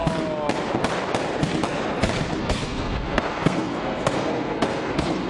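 Fireworks barrage going off at close range: sharp bangs about three a second over continuous crackling and hiss.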